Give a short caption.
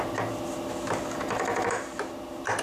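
Typing on a Macintosh Plus keyboard (model M0110A, with numeric keypad): quick runs of clicking keystrokes broken by short pauses, with a few louder single key strikes. A steady low hum runs underneath.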